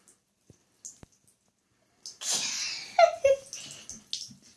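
A sneeze, sudden and loud, about two seconds in: a sharp hissing burst of breath followed by short voiced sounds that fall in pitch. A few faint clicks come before it.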